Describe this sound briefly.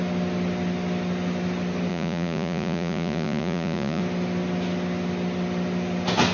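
Cafelffe EM653-3C espresso machine's pump humming steadily as it pushes water through the coffee puck, pulling a double shot.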